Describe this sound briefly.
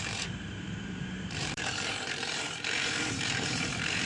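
Electric coconut grater running, its motor humming while a coconut half is pressed against the spinning toothed disc.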